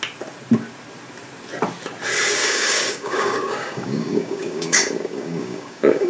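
A man's breathing and small mouth and hand noises. There are a few scattered clicks, a breathy exhale about two seconds in, soft low murmurs, and a sharp tap about four and a half seconds in.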